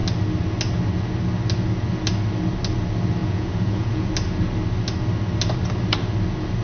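Computer mouse and keyboard clicks during editing: single sharp clicks about every half second to second, with a quick cluster of clicks near the end, over a low steady hum.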